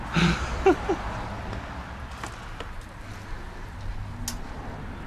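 A few light, separate metallic clicks from hands handling the mini bike's drive chain and frame, over a steady low rumble, with a brief murmur of voice about half a second in.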